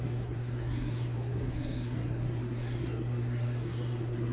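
Steady low hum of room noise, with faint soft strokes of a deshedding comb drawn through a dog's coat, and a brief click near the end.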